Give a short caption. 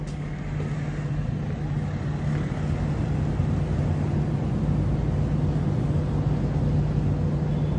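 A motor vehicle's engine running steadily.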